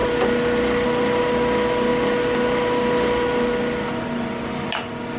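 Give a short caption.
Steady electric hum of a running kitchen appliance, several held tones over a low rumble.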